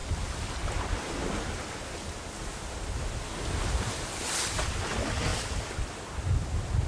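Wind buffeting the microphone in uneven gusts over the soft wash of small waves moving through floating slush ice, with two brief hissing swishes a little past halfway.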